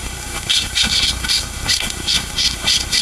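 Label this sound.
airsoft gun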